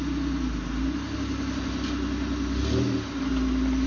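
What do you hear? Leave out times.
Toyota 4Runner rock crawler's engine revving up and easing off again and again as it climbs over rocks, with a few sharp knocks along the way.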